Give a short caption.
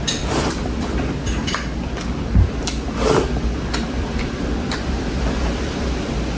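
Close-up eating sounds from a person chewing rice and beef eaten by hand: scattered short wet clicks and smacks over a steady low background hum.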